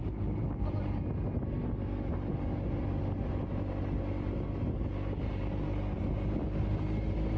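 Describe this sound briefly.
Kubota utility vehicle's engine running with road noise from the gravel road.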